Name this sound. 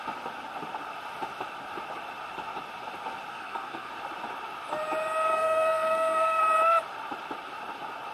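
steam whistle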